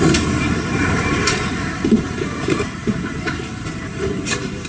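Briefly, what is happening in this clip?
Upholstery hand work on a wooden armchair frame while its springs are lashed with twine: scattered light knocks and taps.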